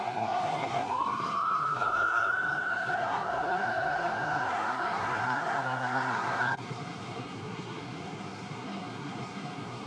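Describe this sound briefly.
Emergency vehicle siren sweeping down and back up in a slow wail.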